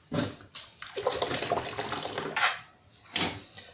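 Hands splashing and swishing through a sink of soapy water while washing black-powder revolver parts, in several irregular bursts.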